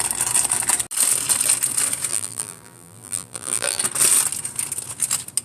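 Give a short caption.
Small plastic lip gloss tubes and wands handled and dropped into a clear plastic tub: a run of light clatters and sharp clicks, with a plastic bag crinkling.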